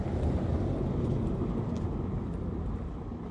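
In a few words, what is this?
car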